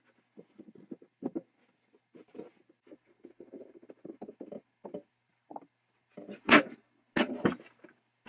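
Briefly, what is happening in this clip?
Painted sheet-metal housing being handled and turned over on a cloth-covered workbench: scattered light taps, clicks and knocks with soft rustling between them.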